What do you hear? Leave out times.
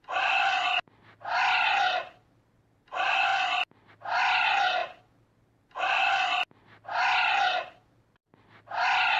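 Giant anteater calls.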